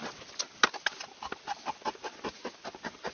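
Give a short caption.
Manual can opener cranked around the rims of tin cans: a steady run of small clicks from its turning gear, broken by a few sharper knocks as the cans and opener are handled.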